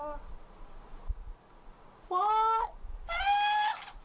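Talking plush unicorn toy giving three short, high-pitched voice cries, each one higher than the last.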